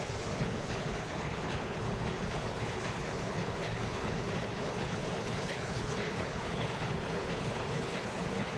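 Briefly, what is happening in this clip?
New York City subway train running past along a station platform, its wheels loud on the rails, with some wheel squeal.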